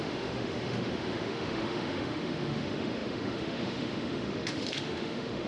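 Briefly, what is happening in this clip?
Steady outdoor noise haze, wind on the microphone mixed with distant traffic.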